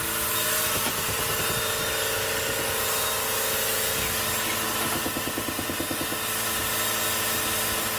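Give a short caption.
A motor or engine running steadily, a droning hum of several fixed tones.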